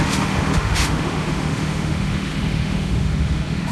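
A motor vehicle's engine running with a steady low hum, with a few light clicks in the first second.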